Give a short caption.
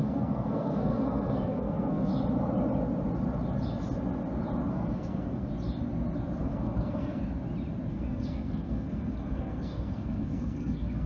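Outdoor ambience.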